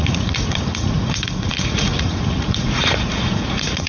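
Wood campfire crackling, with irregular sharp pops and snaps over a low steady rush.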